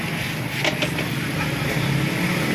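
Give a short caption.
Road traffic, with motorcycles and cars passing.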